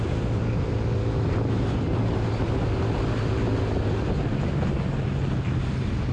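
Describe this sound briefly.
A Jasscol 200cc trike's engine running steadily while riding, with wind noise on the microphone.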